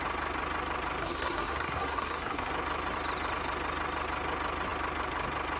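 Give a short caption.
Small electric motor and gearbox of a homemade toy tractor running steadily under drive, a constant whine over an even mechanical rattle. A few banjo notes end just as it starts.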